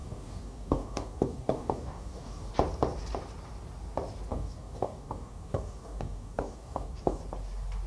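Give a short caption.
Chalk writing on a chalkboard: an irregular run of short, sharp taps and scrapes as characters and arrows are drawn.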